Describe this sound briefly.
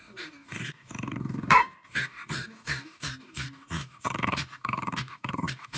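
Two small dogs play-fighting.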